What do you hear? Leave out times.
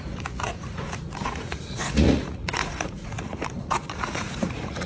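A hospital dinner tray and its food containers being handled: faint scattered clicks, rustles and scrapes.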